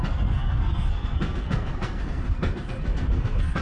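Outdoor ambience recorded while walking: a steady low rumble of wind buffeting the microphone, with a walker's footsteps on a concrete path clicking about twice a second.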